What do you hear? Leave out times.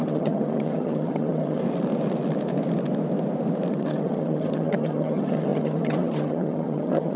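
A steady low rushing noise throughout, over which a wooden peg is knocked into a hole in a tree trunk with a few sharp taps.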